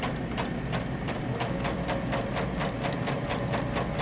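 Baby Lock Crescendo computerized sewing machine stitching a straight seam at an even speed: a rapid, steady beat of needle strokes over a faint motor hum.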